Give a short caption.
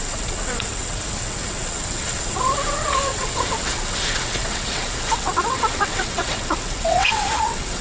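Hens clucking in short, scattered calls while they forage.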